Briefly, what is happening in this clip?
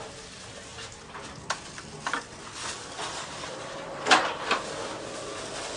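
Doors and latches clacking inside a moving passenger train carriage: several sharp knocks and clicks.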